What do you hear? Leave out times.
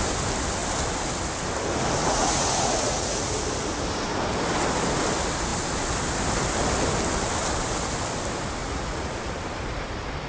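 Ocean surf.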